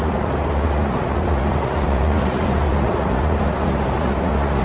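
Steady low rumble and hiss of a 1984 field tape recording made among Asian elephants, played at its original speed, with a wavering low hum underneath. The elephants' infrasonic calls on the tape lie mostly below the range of hearing.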